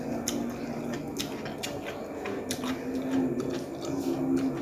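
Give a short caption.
Close-up eating sounds: steady chewing with many small, sharp, wet mouth clicks and smacks as rice, chicken hearts and raw cucumber are eaten by hand.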